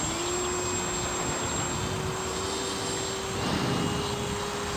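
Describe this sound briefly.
Small motor and propeller of a radio-controlled foam flying wing running in flight.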